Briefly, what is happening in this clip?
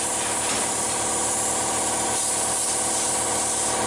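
Handheld plasma cutter slicing through 14-gauge sheet steel: a loud, steady hiss of the cutting arc and air.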